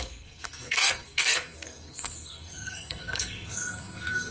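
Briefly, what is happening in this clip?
Socket wrench with a 6 mm hex bit working the transfer case plug of a Suzuki Jimny Katana: short, loud spells of ratcheting with sharp metal clicks of the tool between them.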